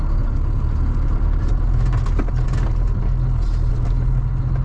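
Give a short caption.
Truck engine running steadily while driving slowly over a rough dirt track, with a few short knocks and rattles from the bumpy road.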